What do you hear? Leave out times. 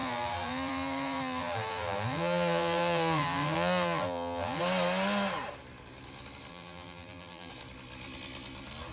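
Gas chainsaw cutting pecan wood, its engine pitch rising and sagging as the chain bites.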